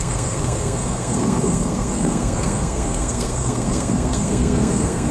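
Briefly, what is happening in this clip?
Insects chirring in a steady high drone over a faint low rumble.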